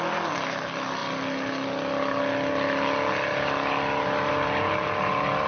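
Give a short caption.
V8 drag motorcycle engine accelerating hard down the strip.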